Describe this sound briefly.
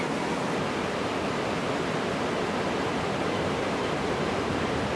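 Steady rush of river water pouring over a low concrete dam spillway and churning below it, with a few faint, short high bird calls now and then.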